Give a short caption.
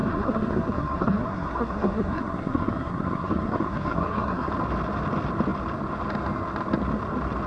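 Wind rushing past a camera mounted on a hang glider in flight, with a thin unbroken high tone running through it.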